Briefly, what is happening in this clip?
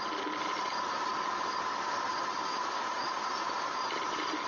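Steady high-pitched insect chorus, typical of crickets on a summer day.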